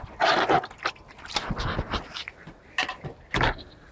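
A few short, irregular splashing and handling noises as a small plastic cup is dipped into a bucket of water and lifted out.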